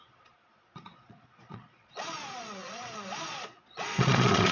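Black & Decker GC1800 18 V cordless drill/driver driving a long screw into hardwood. Its motor whine drops in pitch under load three times. About three and a half seconds in, the clutch, set to torque 10, slips with a loud rapid clatter.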